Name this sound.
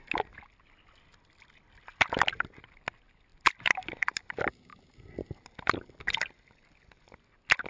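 water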